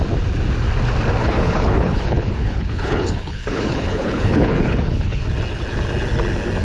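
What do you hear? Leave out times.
Wind rushing over an action camera's microphone, mixed with the steady rumble of a Commencal Supreme DH29 downhill bike's tyres rolling over dirt, gravel and a wooden boardwalk at speed. The noise is loud and heavy in the low end, with short dips now and then.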